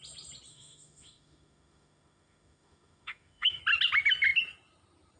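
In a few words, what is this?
bulbul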